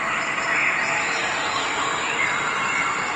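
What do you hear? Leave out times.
Steady hiss-like background noise, even in level, with no distinct sounds standing out.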